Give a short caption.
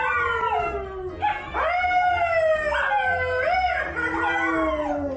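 A yellow Labrador retriever and a brown poodle howling together, with a man howling along.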